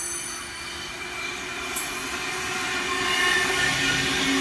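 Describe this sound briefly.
Sydney Trains C-set double-deck electric passenger train passing through a station without stopping.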